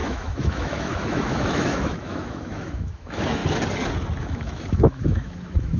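Wind buffeting the microphone in gusts, a loud rushing noise that drops away briefly about two and a half seconds in, with a few short knocks and rustles near the end.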